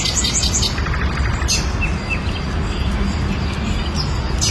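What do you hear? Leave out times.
Wild birds singing.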